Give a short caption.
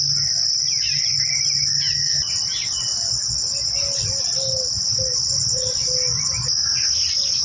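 Insects keeping up a steady, high-pitched chorus without a break, with scattered short ticks beneath it.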